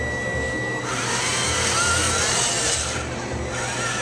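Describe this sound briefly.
Electric drive motors and gearboxes of a radio-controlled Bruder Caterpillar toy bulldozer running with a whine.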